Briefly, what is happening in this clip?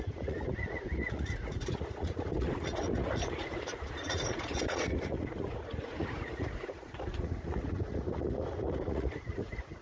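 Wind buffeting a phone microphone on an open boat at sea, gusting unevenly over the noise of the boat and water.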